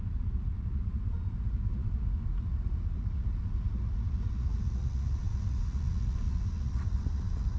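A vehicle engine idling: a steady low rumble.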